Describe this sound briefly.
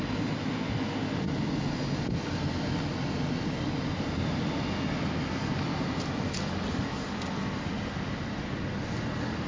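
Steady road and engine noise of a car driving, heard from inside the cabin.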